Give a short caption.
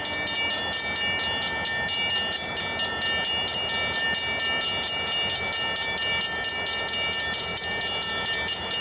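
Railroad crossing bell ringing continuously in rapid, even strokes, with the flashing lights, as the gated crossing warns of an approaching train.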